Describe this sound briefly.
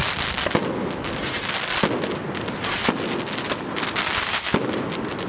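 Fireworks going off in quick succession: a dense, unbroken crackle of bangs and pops as launches with rising spark trails and aerial bursts follow one another.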